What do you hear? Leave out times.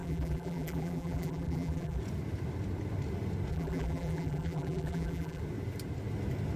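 Car driving at a steady speed, its engine and tyre rumble on a concrete road heard from inside the cabin as a constant low drone.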